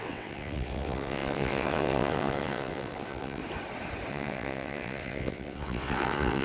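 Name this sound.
ocean waves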